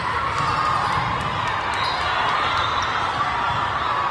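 Volleyballs being struck and bouncing on indoor sport-court floors, many scattered sharp hits from several courts at once, over a steady echoing hall din of distant voices.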